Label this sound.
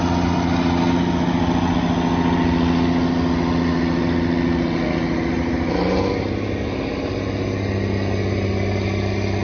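tractor engine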